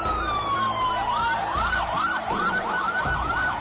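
Ambulance sirens wailing in a crowded street. A slow falling wail comes first, then from about two seconds in a fast rising-and-falling yelp repeats several times a second, over a low street rumble.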